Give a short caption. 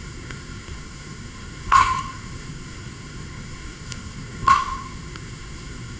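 Water droplets dripping one at a time in a steady rhythm.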